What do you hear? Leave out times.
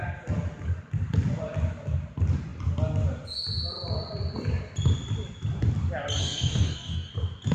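Basketball bouncing and being dribbled on a hardwood gym floor, with rubber-soled sneakers squeaking in short high-pitched chirps as players cut and stop, and players' voices, all echoing in a large gym hall.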